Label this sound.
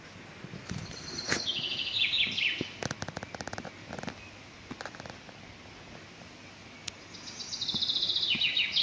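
songbird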